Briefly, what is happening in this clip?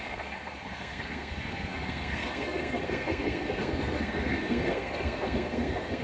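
Passenger coaches of an express train rolling past, their wheels clattering over the rails.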